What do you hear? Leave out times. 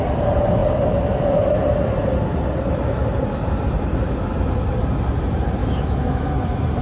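Cabin noise of a Beijing Subway Line 15 DKZ31 metro train under way: a steady low rumble of wheels on rail, with the traction motors' whine gliding slowly down in pitch as the train slows for the next station.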